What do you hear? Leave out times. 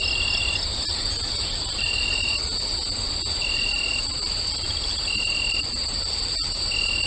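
Chorus of crickets chirping in fast pulses.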